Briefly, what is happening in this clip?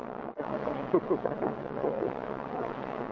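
Wind rumbling on the microphone, with indistinct voices of people close by.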